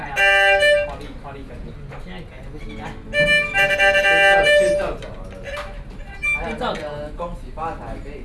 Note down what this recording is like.
A visually impaired person to play with the orchestra is practicing sound of conversation, Binaural recording, Zoom H6+ Soundman OKM II